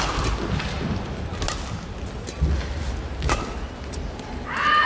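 Badminton rackets striking the shuttlecock in a rally: three sharp hits about two seconds apart, then a short high squeak near the end, a shoe gripping the court mat.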